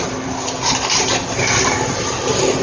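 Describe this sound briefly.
A cardboard box and chunks of microwave-baked cornstarch being handled over a plastic bowl.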